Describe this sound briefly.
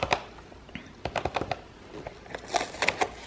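Stencil brush pouncing paint through a stencil onto a lampshade.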